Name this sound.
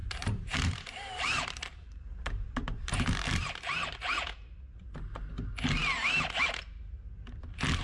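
impact driver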